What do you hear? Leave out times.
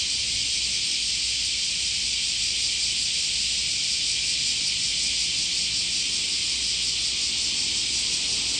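A steady, even high-pitched hiss.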